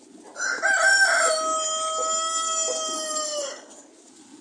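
A rooster crowing once, about three seconds long: a few broken opening notes, then a long held note that drops slightly as it cuts off.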